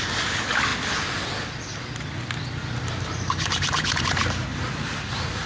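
Water lapping and dripping in a basin as hands wash a wet dog standing in it, with a short run of splashes and drips about three and a half seconds in.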